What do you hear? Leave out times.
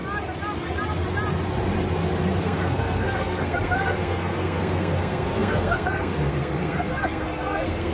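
An SUV's engine running under load as it climbs a steep, rutted mud slope, a steady low drone throughout, with voices of onlookers over it.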